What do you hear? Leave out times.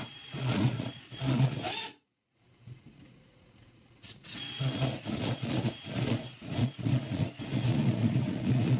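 DeWalt 20V cordless drill boring into a wooden door through a lock-fitting jig.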